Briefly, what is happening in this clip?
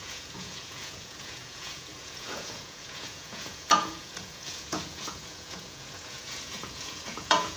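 Sliced onions sizzling as they fry in a stainless steel pot, stirred with a spatula that scrapes and knocks against the pot at irregular intervals. The onions are being browned.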